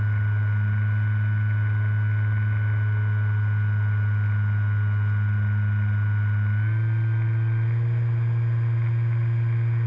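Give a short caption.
Onboard sound of a Multiplex Mentor RC airplane's electric motor and propeller, a steady droning hum in flight.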